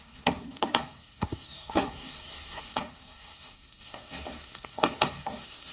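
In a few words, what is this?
stirring pan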